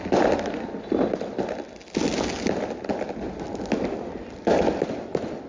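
Aerial fireworks bursting overhead: a run of sharp bangs at irregular intervals, a few in quick succession, each trailing off in a brief echo.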